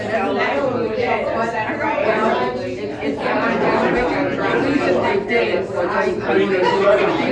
Speech > Conversation / Crowd
redneck breakfast
Morning breakfast at a local diner. Extremely loud and chaotic, dissonant tone.
cacaphony, chatter, crowd, crowded, din, field-recording, loud, noise, people, roar, talking, white, yakking